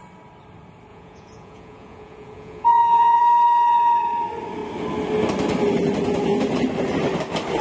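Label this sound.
train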